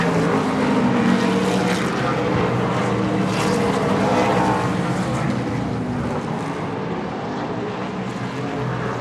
Madison International Speedway - ARCA Midwest Tour Practice
Practice for the Joe Shear Classic an ARCA Midwest Tour Super Late Model Race at Madison International Speedway. There were 29 cars which came out for practice in groups of 5-10
Wisconsin, United States, 1 May 2022